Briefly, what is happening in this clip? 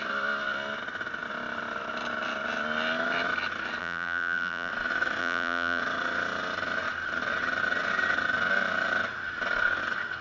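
Small off-road motorcycle engine running along a dirt track.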